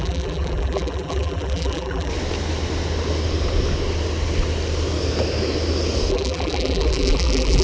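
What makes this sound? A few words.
wind and water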